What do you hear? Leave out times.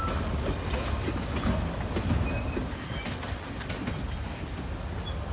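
Double-stack intermodal well cars rolling past, wheels rumbling and clicking over the rail joints.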